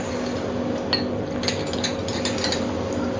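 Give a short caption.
Small porcelain tea cups, lids and pitchers clinking lightly against each other and the table as tea ware is handled, with short spells of tea being poured. A steady low hum runs underneath.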